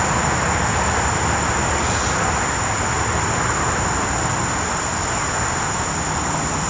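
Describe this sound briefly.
Evening chorus of late-summer insects: a continuous, unbroken high-pitched trill over a steady background hiss.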